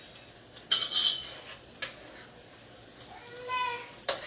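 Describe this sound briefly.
Metal spatula knocking and scraping against a wok as bread slices are turned in hot oil, over a faint sizzle of frying.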